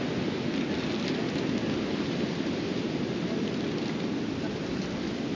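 Steady rushing of ocean surf mixed with wind blowing across the microphone, an even noise with no distinct breaks.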